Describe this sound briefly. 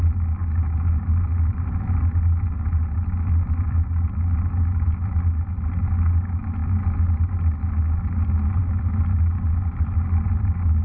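Steady, muffled wind rumble on the microphone of a camera carried on a mountain bike riding along a paved road.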